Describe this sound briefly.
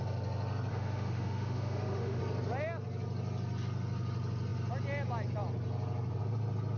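Race car's engine running loudly at a steady idle.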